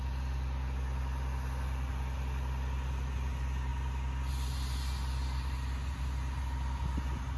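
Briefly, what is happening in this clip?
Cummins ISM turbo-diesel engine of a crane truck running steadily at a low, even speed, with a steady whine over the drone.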